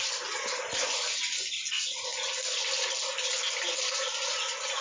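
Pork skewers sizzling over a charcoal grill, with a fine irregular crackle from fat and coals, over a steady rushing hiss and faint hum from electric standing fans blowing on the coals.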